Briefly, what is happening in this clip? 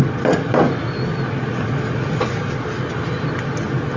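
Small sharp clicks and knocks of metal carburetor parts being handled and fitted.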